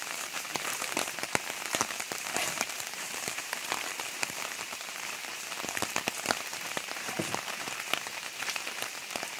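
Steady rain falling, with many sharp drop ticks scattered through it and one louder knock just after the start.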